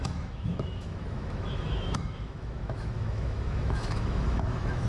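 A heavy butcher's knife chopping beef on a round wooden chopping block: a few sharp knocks, the loudest about two seconds in, over a steady low background rumble. The sound drops out abruptly just before the end.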